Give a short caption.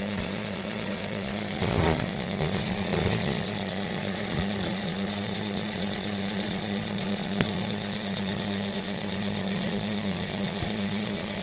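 A steady, even mechanical hum with a strong low tone.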